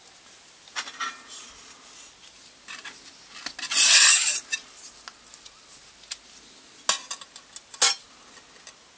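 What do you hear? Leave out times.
Polished brass hand warmer handled on a wooden table.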